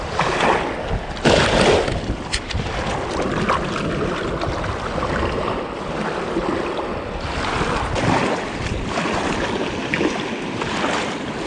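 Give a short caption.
River water lapping and washing onto a sandy shoreline, with wind buffeting the microphone.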